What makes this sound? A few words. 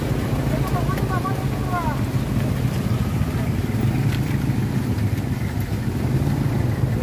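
truck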